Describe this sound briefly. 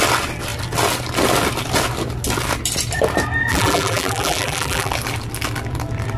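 Close-up crinkling of a greasy paper bag of chicharon and crunchy chewing, heard as many small clicks and rustles.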